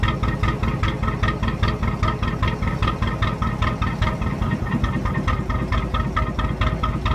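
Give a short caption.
A National 2DM two-cylinder diesel engine on a working narrowboat, running under way with a steady, even beat of slow firing strokes.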